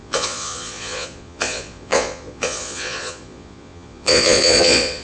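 A spatula scraping and rubbing around a stainless steel mixing bowl in several strokes as a thick cream cheese filling is folded, then a quick run of knocks against the bowl, about four seconds in, that leave it ringing.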